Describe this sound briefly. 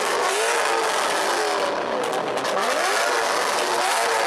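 Car engine revving hard over and over, its pitch climbing and dropping in quick repeated sweeps, with a constant loud noisy wash underneath.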